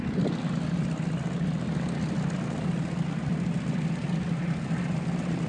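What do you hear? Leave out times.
Propeller aircraft's piston engine running steadily, a low, even drone that holds through the whole stretch.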